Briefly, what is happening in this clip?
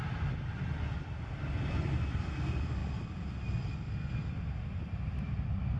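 Airliner engine noise.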